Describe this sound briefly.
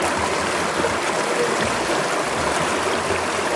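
Shallow river water rushing and splashing over rocks and boulders.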